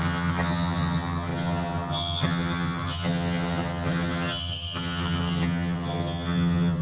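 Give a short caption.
Basketball play on a hardwood gym floor: the ball dribbling in repeated knocks, sneakers squeaking in many short high chirps, and players' voices calling out.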